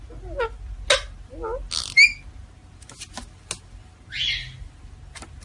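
Indian ringneck parakeets chattering: short warbling chirps mixed with sharp clicks, a loud shrill squeak about two seconds in and a harsh, raspy squawk about four and a half seconds in.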